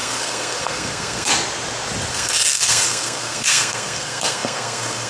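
A pigeon being plucked and skinned by hand: a few sharp snaps as skin and feathers tear away, and one longer ripping hiss about two and a half seconds in.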